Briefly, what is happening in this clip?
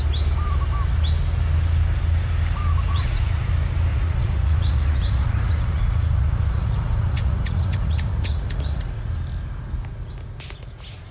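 Forest ambience of insects: a steady high-pitched drone.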